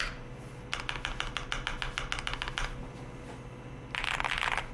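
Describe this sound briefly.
Typing on a Wuque Studios Mammoth 75 mechanical keyboard: Epsilon switches lubed with 205g0 on a polycarbonate plate, GMK Hennessey keycaps, OwlStabs stabilizers, case and plate foam but no PE foam.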